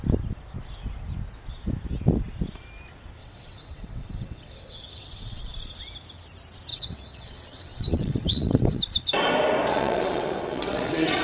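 Small birds chirping in short, high calls over wind buffeting the microphone in gusts. About eight and a half seconds in, it cuts suddenly to people talking in an echoing hall.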